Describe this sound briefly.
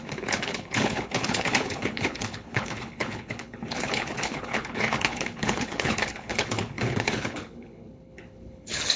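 Hot frying oil in a pot crackling and popping with many small irregular clicks.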